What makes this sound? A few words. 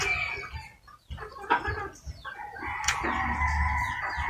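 chicken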